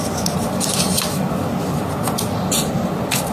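Scissors snipping through paper: a handful of short, crisp cuts at irregular intervals over a steady low background hum.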